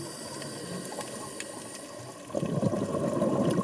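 Underwater sound: a quiet hiss with a few faint clicks, then, about two and a half seconds in, a louder rush of bubbles from a scuba diver breathing out through the regulator.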